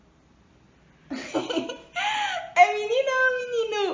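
A toddler's high-pitched voice answering after about a second's pause: a few short sounds, then one longer drawn-out one.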